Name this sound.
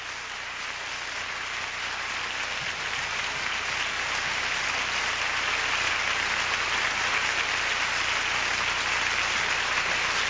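audience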